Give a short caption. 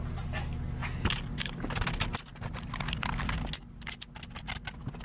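Wrench tightening the bolt that holds an engine's oil filler tube.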